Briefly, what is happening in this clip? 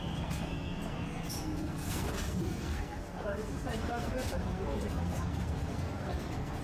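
Interior of a Hamburg S-Bahn class 472 electric train at a station platform.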